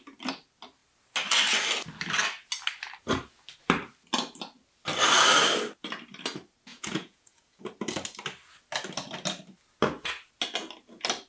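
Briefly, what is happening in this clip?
LEGO bricks and plastic track pieces clicking and clattering in short bursts as a marble run is put together by hand.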